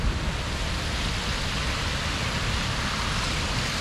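Steady rushing of rainwater, with a low, uneven wind rumble on the microphone.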